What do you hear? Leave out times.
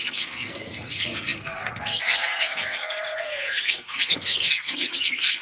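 A flock of budgerigars chattering and chirping continuously, many birds calling over one another in a busy, high-pitched warble.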